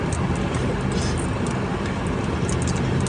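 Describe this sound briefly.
Steady low hum inside a car, with a few soft clicks and crinkles from eating and handling food.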